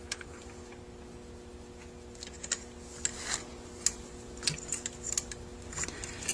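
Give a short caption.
Small metal parts of a Rochester Quadrajet carburetor clicking and tapping as they are handled during teardown.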